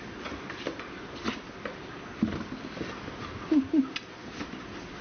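Kittens pushing and scrambling into a cardboard tea carton on a hardwood floor: scattered light taps, scrapes and cardboard rustles over a steady background hiss. Around the middle and again about three and a half seconds in come a few short, low voice-like sounds.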